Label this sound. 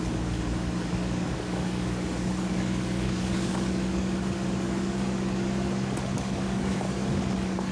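car interior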